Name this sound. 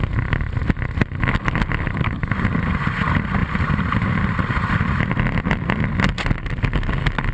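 water rushing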